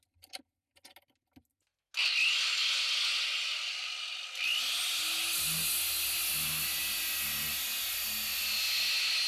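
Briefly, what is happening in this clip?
A few light clicks and taps.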